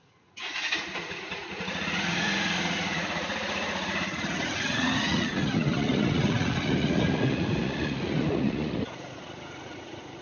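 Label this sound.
motorbike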